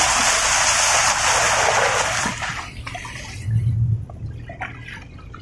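Water rushing and splashing along a small boat's hull, fading out about halfway through to quieter lapping and trickling against the hull.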